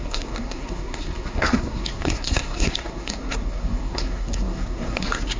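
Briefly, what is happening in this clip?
Two people chewing and biting fried chicken and egg chowmein close to a table microphone.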